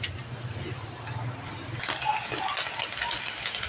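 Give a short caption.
Hot cooking oil crackling and popping around a fried noodle patty in a pan.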